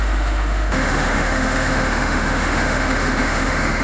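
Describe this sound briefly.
1992 Ford F700 bucket truck's engine idling.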